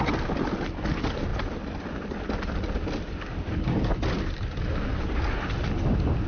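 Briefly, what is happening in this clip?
Mountain bike riding down a dirt and rock trail. Wind buffets the microphone over the tyres crunching on gravel and rock, with many short clicks and rattles from the bike over bumps.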